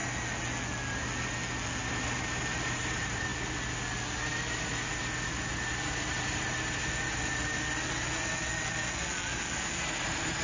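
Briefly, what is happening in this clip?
Walkera QR X350 Pro quadcopter's four electric motors and propellers buzzing in flight, the pitch wavering up and down as the throttle changes, over a steady high whine.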